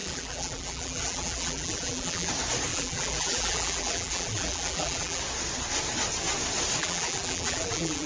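Plastic wrap crackling and rustling as it is pulled off the roll and stretched across a doorway, a steady hiss broken by many small crinkly snaps.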